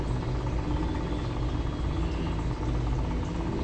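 A steady low mechanical hum, even throughout.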